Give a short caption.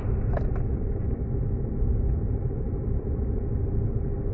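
Car driving, heard from inside the cabin: a steady low rumble of engine and tyre noise.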